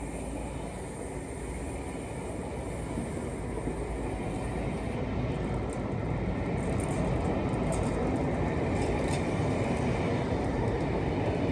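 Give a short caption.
Class 67 diesel locomotive and its train of coaches passing at speed.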